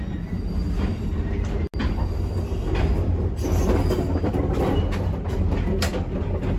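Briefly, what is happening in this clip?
Electric trolley car running on track, heard from inside the car.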